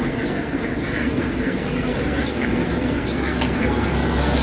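Many ducks quacking in short, scattered calls from a truckload of ducks. A low engine rumble grows louder near the end.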